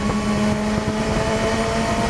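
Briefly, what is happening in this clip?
Lotus 2-Eleven's four-cylinder engine at racing speed, heard from inside the open cockpit over wind noise. It revs up through the gears, falling back at each upshift.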